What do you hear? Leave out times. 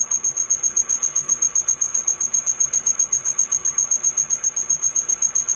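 Milling machine cutter cutting a valve relief into an aluminium piston: a steady high-pitched squeal with a fast, even pulsing from the rotating cut.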